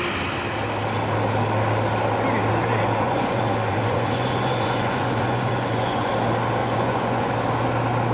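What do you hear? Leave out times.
Jet engines of a Boeing 747-400 freighter taxiing: a steady whine with a held tone over a rushing hiss.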